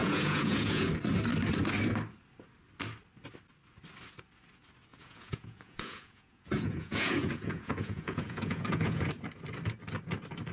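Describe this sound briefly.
Rusty scrap car parts, such as shock-absorber struts, brake discs and coil springs, being shifted and knocked together. The metal clinks and knocks come irregularly, with a few longer stretches of rattling and scraping.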